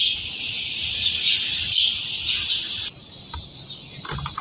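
A steady, high insect chorus with a few short bird chirps over it, which cuts off about three seconds in; a few light knocks follow as a hand works a washing machine lid.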